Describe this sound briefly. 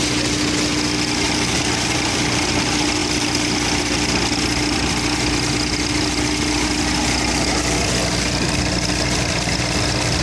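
Tractor-driven groundnut thresher running steadily: the tractor engine and the thresher's drum and blower make a continuous machine noise with a steady hum.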